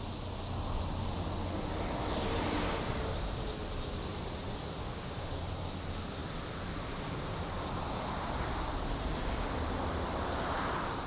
Walking in the park, Through the viaduct, Traffic sound, In the park, Cicadas
Daxi District, Taoyuan City, Taiwan, 25 July 2017, 05:30